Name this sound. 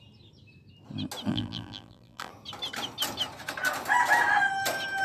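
rooster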